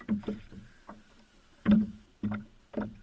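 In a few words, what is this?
kayak hull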